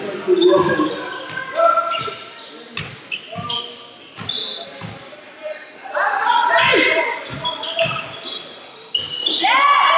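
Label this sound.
basketball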